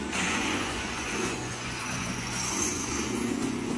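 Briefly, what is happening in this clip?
Semi-truck tractor unit's diesel engine running under load and revving up and down as the unit slides in circles on snow.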